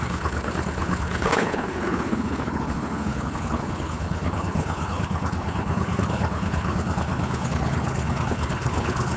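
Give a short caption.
2000 Suzuki VL1500 Intruder's liquid-cooled V-twin engine idling.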